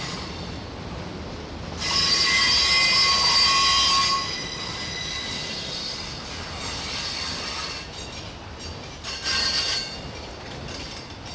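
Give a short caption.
Autorack freight cars rolling past with a steady rumble of wheels on rail, and wheel flange squeal from the curve.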